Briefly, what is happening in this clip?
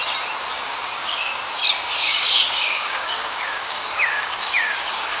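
Small songbirds chirping and twittering in a dense, busy chorus over a steady background hiss.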